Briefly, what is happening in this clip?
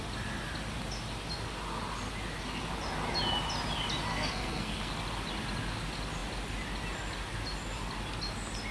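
Outdoor ambience of small birds chirping and calling on and off over a steady low background noise.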